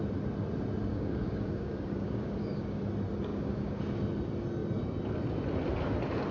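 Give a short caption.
Kobelco gyratory crusher crushing iron ore: a steady mechanical hum under continuous grinding and rattling of rock.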